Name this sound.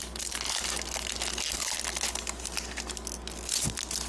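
booster pack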